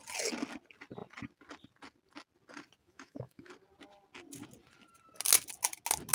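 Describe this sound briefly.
Crisp, hollow fried puri shells crackling as a thumb punches a hole through the top of each one.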